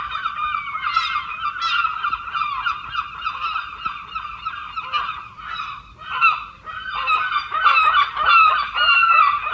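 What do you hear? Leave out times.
A crowd of seagulls calling on and on, many harsh cries and squeals overlapping into a constant din, as in their breeding season.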